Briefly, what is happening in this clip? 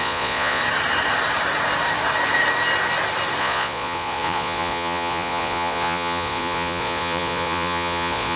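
Homemade band sawmill's blade running through a large mahogany log: a steady, loud hiss and whine of the saw in the wood.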